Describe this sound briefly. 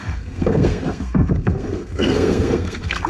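Kayak being paddled.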